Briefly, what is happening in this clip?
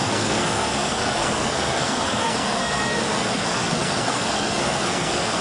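Man-made waterfall cascading down rock ledges: a steady, even rush of falling water.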